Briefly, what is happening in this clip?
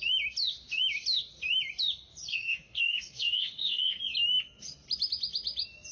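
A caged wambi mini songbird singing almost without a break: fast, varied phrases of high chirps, whistled notes and rattling trills, with a few short pauses.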